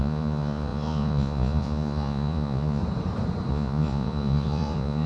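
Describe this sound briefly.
Interior running noise of a Seattle streetcar.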